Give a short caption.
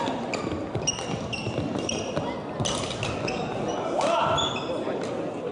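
Badminton rally: sharp cracks of rackets striking the shuttlecock, with shoes squeaking on the gym court floor in short high chirps between the hits.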